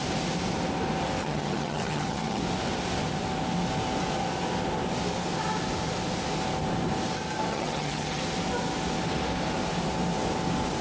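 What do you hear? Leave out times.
Steady machinery noise of a running aluminum cookware production line, with conveyor belt and presses, carrying a constant mid-pitched whine.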